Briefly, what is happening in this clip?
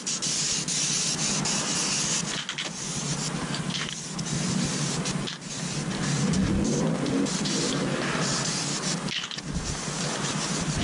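Aerosol spray paint can hissing in long bursts with short breaks between them.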